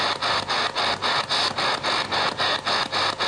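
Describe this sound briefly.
SB11 spirit box sweeping through radio stations.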